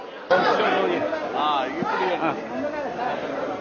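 Several voices talking over one another, with the sound jumping suddenly louder about half a second in.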